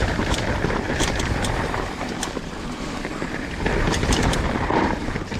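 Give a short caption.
Mountain bike riding down a dirt downhill trail.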